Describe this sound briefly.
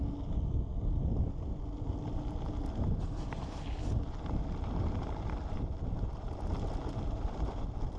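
Wind buffeting the microphone over the rumble of bicycle tyres rolling on a gravel road while riding.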